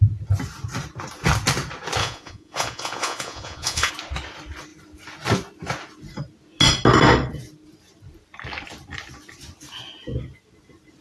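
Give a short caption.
Kitchen handling sounds as a lasagne is layered in a baking dish: scattered clinks and knocks of utensils against dishes.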